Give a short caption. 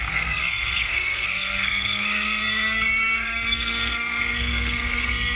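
Racing kart engine at full throttle, heard from on board: its pitch climbs steadily along each straight and drops sharply on braking for the corners, several times over.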